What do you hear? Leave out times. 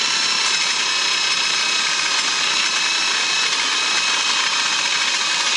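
Handheld grinder with an abrasive cutting wheel cutting steadily through a steel car coil spring to shorten it: a loud, unbroken high whine over harsh grinding.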